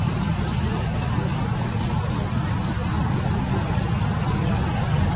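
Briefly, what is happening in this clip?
Steady insect drone, high and even, over a constant low rumble.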